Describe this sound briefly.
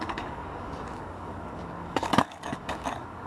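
A skateboard being handled and set up at the edge of a wall, giving a few sharp clicks and knocks.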